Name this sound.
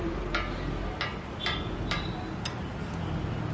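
spatula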